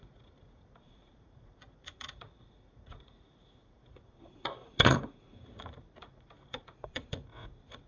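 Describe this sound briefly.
Irregular clicks, taps and knocks of a car video entertainment unit's plastic housing and metal parts being handled and set down on a wooden table during reassembly.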